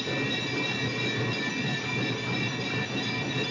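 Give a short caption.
Large brass hanging temple bell rung continuously by hand, its strokes running together into a steady, unbroken metallic ringing.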